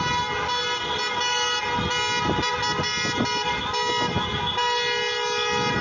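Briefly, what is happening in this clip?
Several car horns honking at once, held long and overlapping into a steady chord of tones: a protest car caravan honking along the street.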